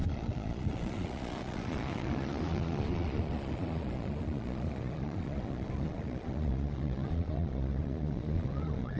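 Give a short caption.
Ocean surf: waves breaking and foaming in steadily, with wind noise on the microphone.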